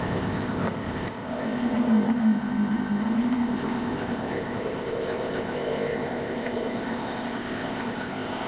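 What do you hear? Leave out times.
A stopped train's diesel engine running at idle: a loud, steady hum of fixed pitch.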